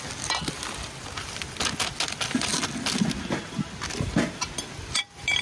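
Irregular clicks and knocks, several close together, with a short pause a little after five seconds.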